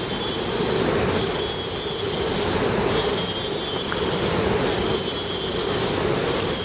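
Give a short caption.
Insect chorus in tropical forest.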